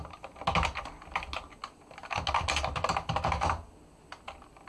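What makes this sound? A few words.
keyboard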